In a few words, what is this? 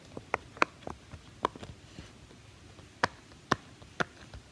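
pop-it fidget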